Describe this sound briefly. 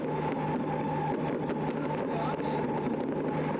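Fireworks display finale.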